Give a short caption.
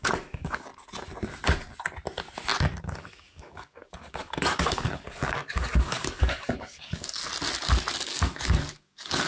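Cardboard box and plastic wrapping being opened and handled: rustling, tearing and crinkling, broken by sharp knocks and taps as pieces are moved and set down.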